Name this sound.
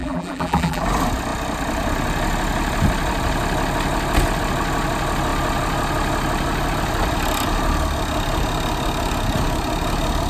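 tractor engine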